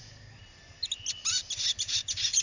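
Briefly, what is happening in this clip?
Male olive-backed sunbird calling: rapid, very high, sharp "cuit cuit" chips.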